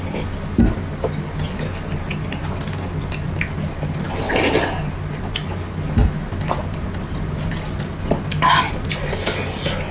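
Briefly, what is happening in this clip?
Wet eating sounds from a bowl of noodles in broth: sips and slurps of soup and noodles a few times, with scattered small clicks of chewing.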